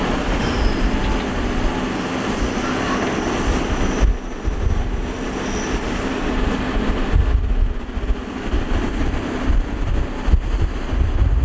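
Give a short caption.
Matador Shantui ME315 excavator's diesel engine and hydraulics working as it digs and swings loads, a steady hum under heavy low rumbling that swells and fades.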